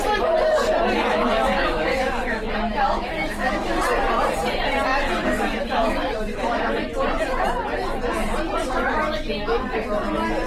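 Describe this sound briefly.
Many women talking at once in small groups, overlapping conversations merging into a steady chatter in a large room.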